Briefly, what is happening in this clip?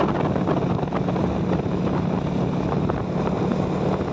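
Motorcycle engine running at a steady note while cruising, with wind rushing over the handlebar-mounted phone's microphone.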